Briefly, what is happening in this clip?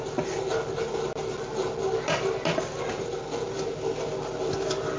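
Bowls and utensils being handled: a few light clicks and knocks.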